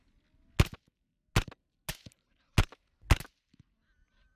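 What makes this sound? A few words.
rifle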